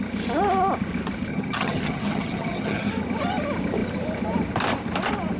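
Small fishing boat's engine running steadily at idle, with a couple of sharp knocks, about two seconds and five seconds in.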